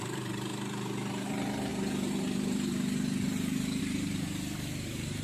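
Small engine running steadily at an even pitch.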